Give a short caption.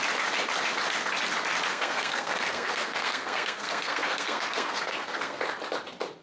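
Audience applauding.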